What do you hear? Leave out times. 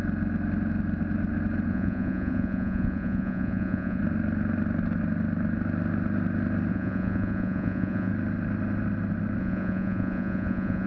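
BMW G650GS single-cylinder motorcycle engine running steadily at cruising speed, with wind rush on the bike-mounted microphone.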